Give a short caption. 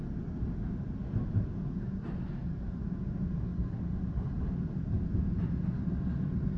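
Düwag GT8S articulated tram in motion, heard from inside the passenger car: a steady low rumble of wheels on rails and running gear, with occasional faint clicks.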